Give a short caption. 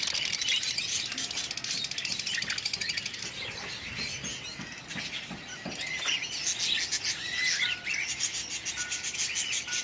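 A flock of caged budgerigars chattering and chirping, many birds at once in a dense, continuous, high-pitched warble.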